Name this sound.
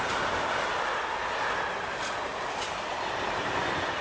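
freight train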